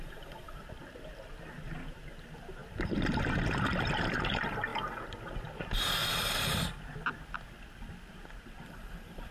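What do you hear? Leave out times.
Scuba diver breathing through a regulator: a short hissing inhale.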